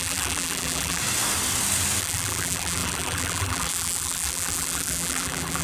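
Banana and wheat-flour pancake batter sizzling steadily on a hot, oil-greased tawa as it is spread out by hand, swelling briefly louder about three and a half seconds in.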